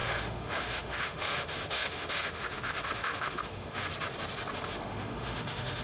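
Compressed charcoal stick scratching on drawing paper in quick, short strokes, a few a second, faint.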